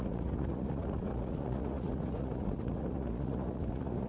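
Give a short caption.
Wind buffeting the microphone on a small flat-bottomed boat under way, over the steady drone of its motor.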